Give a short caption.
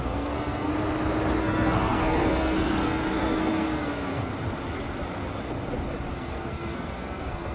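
Twin turboprop engines of a C-27J Spartan military transport in a display pass.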